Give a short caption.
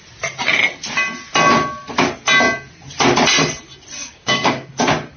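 Metal ladle scraping and clanking against the inside of a metal cooking pot while quail pieces are stirred with ground onion paste.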